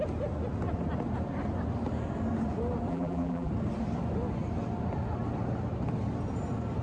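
Steady crowd babble and background hubbub of a busy indoor ice rink, with an even wash of noise underneath.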